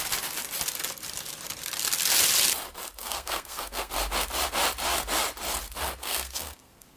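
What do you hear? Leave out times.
Parchment paper crinkling and rustling loudly as a crusty loaf is lifted out of a cast-iron pot.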